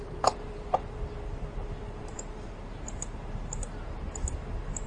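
Computer mouse button clicking: a series of short, sharp, light clicks, mostly in quick press-and-release pairs, spaced under a second apart.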